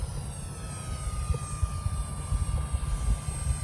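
Radio-controlled model Cessna 182 flying past, its motor and propeller giving a steady whine that drops slowly in pitch as it goes by, over a low rumble.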